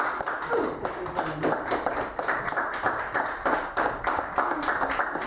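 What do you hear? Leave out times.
Audience applauding.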